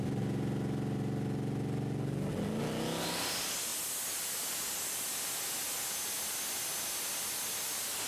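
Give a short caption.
Twin-turbocharged 427 cu in LSX V8 running at low revs on a chassis dyno, its note shifting slightly a few times.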